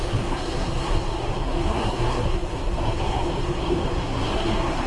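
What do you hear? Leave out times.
Metre-gauge X305 diesel railcar running through a tunnel, heard from its front cab: a steady, loud rumble of engine and wheels on rail, with a held hum.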